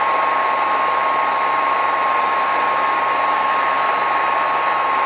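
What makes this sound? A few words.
TV static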